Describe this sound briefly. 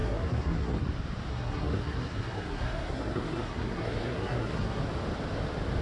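Steady rush of water pouring through a dam's open spillway gates and churning in the river below, with wind buffeting the microphone.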